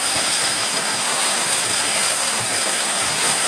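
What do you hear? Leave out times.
Shallow stream running over rocks and small rapids: a steady rush of flowing water.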